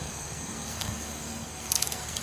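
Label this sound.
tent poles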